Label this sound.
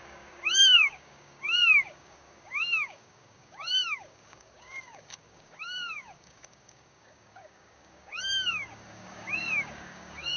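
kitten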